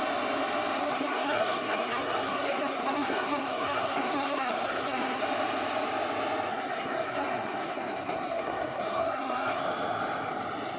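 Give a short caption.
Turbine-powered scale Bell 429 GlobalRanger model helicopter in flight: a steady turbine whine with its rotor.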